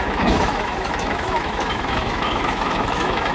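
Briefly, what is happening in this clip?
Farm tractor's diesel engine running steadily as it tows a loaded trolley at walking pace.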